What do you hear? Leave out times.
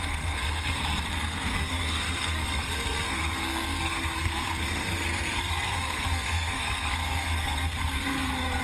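Racing motorcycle at speed on track, heard from an onboard camera: loud, steady wind rush on the microphone over the bike's engine, whose pitch slides up and down with the throttle.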